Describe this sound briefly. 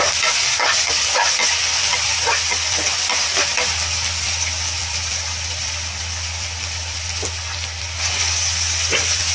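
Garlic and chilies frying in oil in a black frying pan, a metal spatula scraping and tapping the pan as it stirs.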